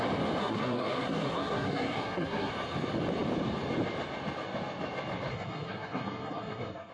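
Freight train's covered hopper cars rolling past on the rails with a steady clatter, growing quieter as the end of the train moves away, then fading out to silence near the end.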